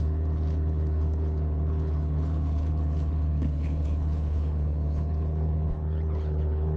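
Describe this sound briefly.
Outboard motor running steadily and driving an inflatable boat over the sea.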